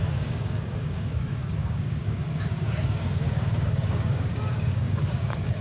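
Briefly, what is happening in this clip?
A steady, low outdoor rumble with a faint hiss above it.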